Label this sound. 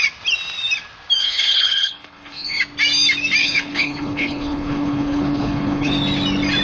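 birds, outboard motor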